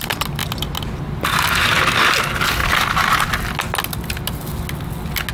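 Crushed glass chips clicking and clinking as they are scooped by hand from tubs and scattered, with a short rustling scrape about a second in.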